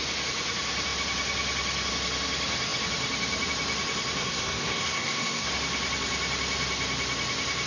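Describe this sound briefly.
Face mill on a JOYSUNG LMD4030 portable CNC gantry milling machine cutting a curved metal workpiece. It makes a steady, loud cutting noise with a constant high whine.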